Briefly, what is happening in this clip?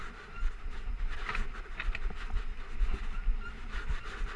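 A Trek Rumblefish Pro full-suspension mountain bike riding dirt singletrack: a steady low rumble of tyres and trail vibration, with scattered knocks and rattles from the bike over bumps, heard through a chest-mounted action camera.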